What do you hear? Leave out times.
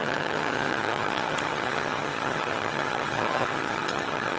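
Steady car noise, an even hum and hiss with no distinct events, heard from inside a car in slow traffic.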